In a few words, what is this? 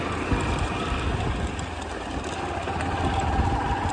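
motorcycle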